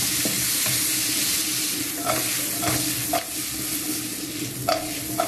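Stir-fry vegetables sizzling in a hot wok on high heat, a wooden spoon stirring them, with several short knocks from about one and a half seconds in as the vegetables are stirred and the wok is tossed. A steady low hum runs underneath.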